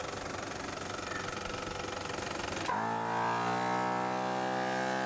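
A four-wheel drive's engine idling. About three seconds in, a MAXTRAX 12-volt portable air compressor starts with a click, rises in pitch and settles into a steady, louder buzzing hum as it pumps up a tyre.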